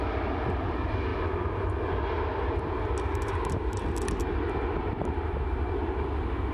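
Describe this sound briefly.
The twin rear-mounted Rolls-Royce Tay turbofans of a Fokker 100 spooling up to takeoff power on its takeoff run.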